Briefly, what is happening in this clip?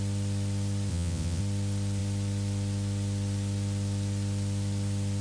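Steady electrical hum with a faint hiss, unchanging throughout; no race sound is heard.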